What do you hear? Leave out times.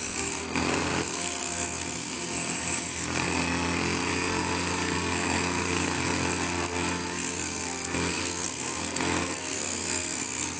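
A small petrol engine running hard.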